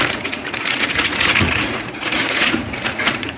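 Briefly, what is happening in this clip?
Crinkling and rustling of a plastic wrapper around frozen pastry sheets being handled, with many small clicks and taps.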